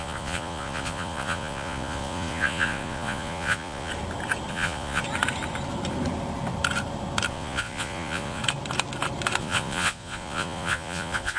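Irregular small clicks and scrapes of a screwdriver working on a distributor and its cap as the cap is fastened, over a faint steady hum.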